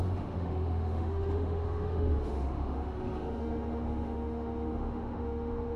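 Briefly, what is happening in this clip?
Cummins ISL diesel engine and Allison automatic transmission of a 2003 New Flyer D40LF transit bus, heard from inside the bus, accelerating from low speed.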